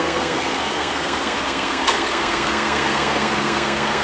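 Heavy diesel truck engines running steadily, with a sharp click about two seconds in.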